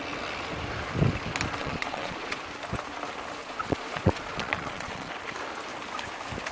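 Mountain bike rolling down a rough dirt and gravel track: steady tyre noise with scattered clicks and knocks from the bike jolting over the ground, the sharpest two close together about three and a half seconds in.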